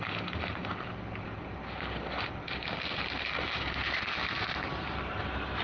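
Small plastic zip-lock bags of stone chips crinkling and clicking as a hand handles them in a plastic organiser box and pulls one bag out. A few scattered clicks at first, then a dense crackle of crinkling from about two and a half to four and a half seconds in.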